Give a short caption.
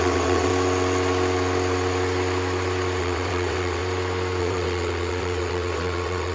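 Engine of a two-person portable tea-harvesting machine running as it shears new tea shoots from the bushes.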